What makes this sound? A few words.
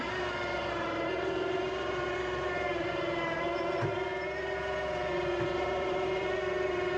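elevator motor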